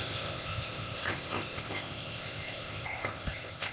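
Drumstick pods and potato pieces sizzling in hot oil and tomato-spice paste in the base of a pressure cooker, while a metal ladle stirs them with a steady hiss and a couple of scraping clinks against the pot.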